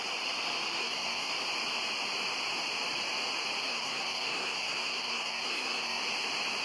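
Steady FM static hiss from a Sangean portable radio's speaker after the station's speech breaks off: the weak signal has dropped out, leaving only receiver noise.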